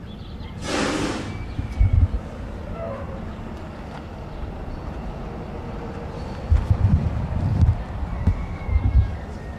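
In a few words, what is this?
wind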